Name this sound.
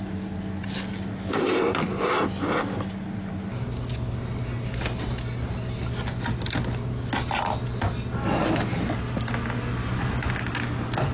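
electric motor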